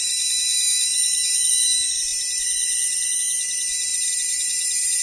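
Voltage tester pen giving a fast clicking beep as it picks up the field of a spark-gap coil, over a steady high-pitched whine.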